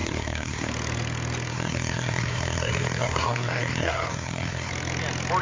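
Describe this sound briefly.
Old farm tractor engine running steadily under load as it pulls a weight-transfer sled at a slow, even pace, with voices in the background.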